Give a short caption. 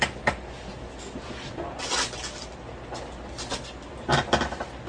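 Scattered rustling with a few light clicks and knocks, the sounds of objects being handled and moved about.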